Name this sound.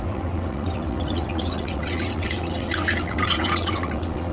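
dripping liquid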